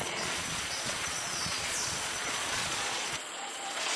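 Forest ambience: a steady rushing noise with a low rumble under it and a thin high tone, both of which drop away about three and a half seconds in.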